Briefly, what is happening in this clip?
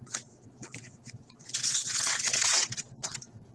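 Foil wrapper of a hockey card pack being torn open and crinkled.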